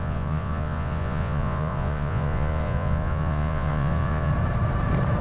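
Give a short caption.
Steady low outdoor rumble of wind and fast-flowing floodwater, with a faint wavering hum above it.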